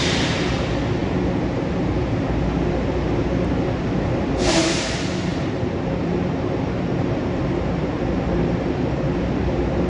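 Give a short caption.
Metro-North Budd M3A electric train approaching on the underground tracks: a steady low rumble and motor hum.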